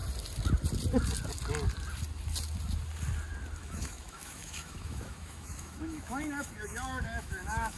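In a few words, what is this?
goose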